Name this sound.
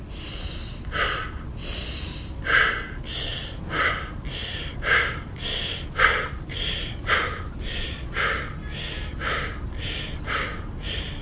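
breathing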